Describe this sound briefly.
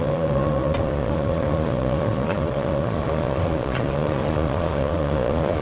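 Train running on the rails, heard from the driver's cab: a steady rumble with a humming tone that slowly drifts in pitch, and scattered clicks from the wheels.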